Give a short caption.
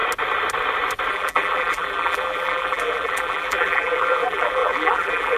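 Lower-sideband voice traffic on a President Lincoln II+ CB radio as it is tuned up through the channels. Several distant stations brought in by skip propagation talk over one another in a pileup, with steady static hiss under them and a narrow, tinny radio sound.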